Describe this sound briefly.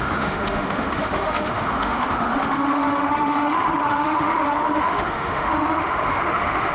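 Traxxas TRX4 RC crawler's brushed electric motor and geared drivetrain whining as it crawls over rough ground, the pitch rising and falling with the throttle, with scattered sharp clicks.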